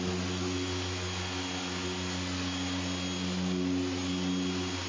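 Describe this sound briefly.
Griot's Garage 6-inch dual-action polisher running with a steady motor hum while it buffs polish into car paint.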